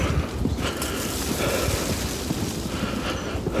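Footsteps in deep snow, faint and uneven.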